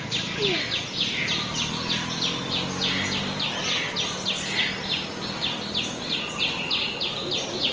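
Outdoor nature ambience dominated by a high-pitched chirping that pulses steadily, about three to four times a second.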